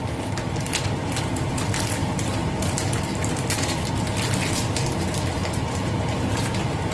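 Spiced sauce sizzling and bubbling in a stainless steel wok over a gas flame, a steady crackling hiss.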